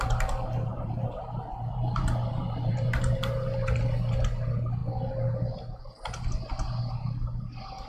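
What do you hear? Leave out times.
Stylus taps and clicks on a Wacom Intuos Pro drawing tablet.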